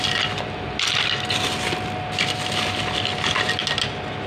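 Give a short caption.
Plastic bags and wrapping rustling and crinkling as a bag of discarded things is rummaged through by hand, with irregular sharp crackles and small knocks. A faint steady hum runs underneath.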